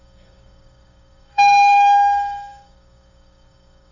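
A single chime of the division bell, a clean pitched tone that starts suddenly about one and a half seconds in, holds for about a second and then fades away, calling members in for a vote. A faint steady hum lies underneath.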